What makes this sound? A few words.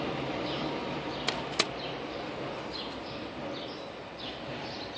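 CD case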